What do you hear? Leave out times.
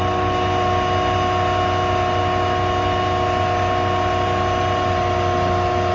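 Auto Crane service-truck crane running while its boom is raised: a steady mechanical whine over a low hum from the crane's drive and the truck, unchanging in pitch throughout.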